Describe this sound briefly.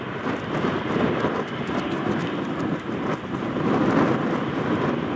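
Airliner engine noise, a steady rushing rumble that slowly grows louder.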